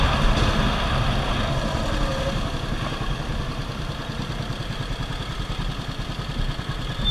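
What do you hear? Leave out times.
Motorcycle engine running during a slow ride through town.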